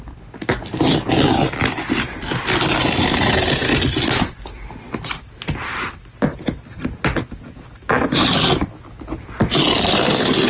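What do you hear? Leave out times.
Paper pull-tab strips being ripped off the seal of a MacBook Air box, in several tearing stretches.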